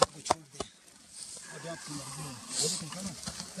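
Three sharp clicks in quick succession within the first second, then men talking in low voices.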